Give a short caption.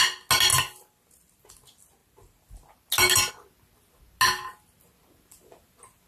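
A stainless spoon and knife clinking and scraping against a ceramic plate while food is cut and scooped: about eight sharp, scattered clinks.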